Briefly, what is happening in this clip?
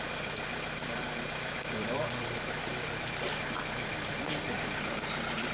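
Steady rain falling, with scattered drips and a steady low hum beneath it, and faint voices murmuring in the background.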